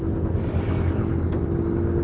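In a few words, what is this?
motorcycle engine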